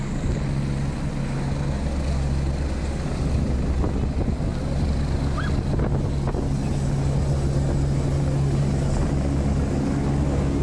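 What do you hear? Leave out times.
Helicopter taking off, its rotor and turbine engine running steadily at lift-off power as it rises and climbs away.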